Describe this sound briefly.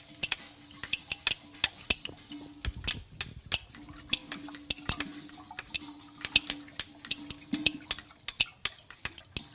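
Many hands stirring and dropping grain in basins: an irregular patter of small clicks and ticks, with a low steady tone underneath that breaks off now and then.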